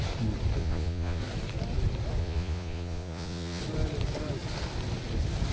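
Wind buffeting the microphone in an irregular low rumble, with indistinct voices of a crowd of people in the background.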